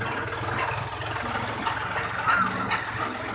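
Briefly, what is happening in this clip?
John Deere tractor's diesel engine running steadily while the tractor drives along.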